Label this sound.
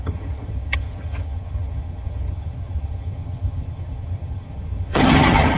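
shotgun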